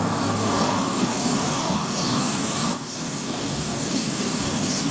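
Lowered cars' undersides scraping and grinding on the pavement as they creep over uneven ground, a steady harsh scraping noise. About three seconds in it cuts to a second car making a similar noise.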